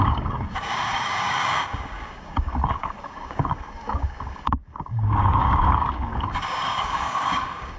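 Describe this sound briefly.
A scuba diver breathing through a regulator underwater.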